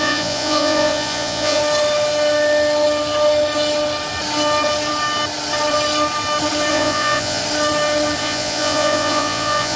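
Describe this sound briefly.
CNC router spindle running with a steady high-pitched whine while its bit cuts into a wooden panel, with a hiss from the cutting.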